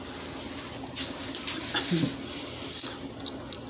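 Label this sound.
drinking straw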